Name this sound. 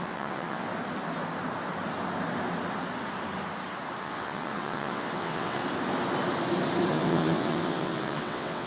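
spray paint can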